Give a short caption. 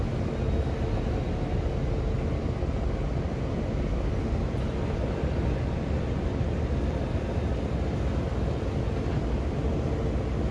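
Steady low rumble of ship engines running.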